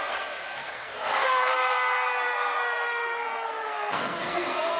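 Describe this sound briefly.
Futsal play in an echoing sports hall: the ball and players' shoes on the hard court.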